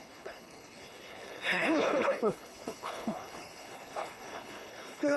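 The injured BASE jumper groaning in pain close to the microphone: two drawn-out, wavering moans about three seconds apart, with faint breaths between.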